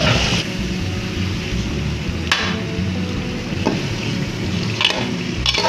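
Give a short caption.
Raw chicken pieces sizzling as they fry in spiced masala in a metal kadai, stirred with a slotted metal spoon that knocks against the pan a few times.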